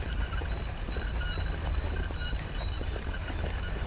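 Outdoor ambience dominated by a low, uneven rumble of wind and handling on the camera microphone, with faint, brief high chirps, likely distant birdsong, in the background.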